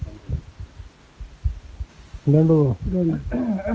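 Dull low thuds for the first couple of seconds. Then a man's voice speaking from about two and a half seconds in.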